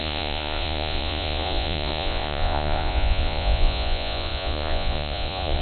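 Steady wash of sea surf against shore rocks, with a low, uneven rumble swelling about two and a half seconds in.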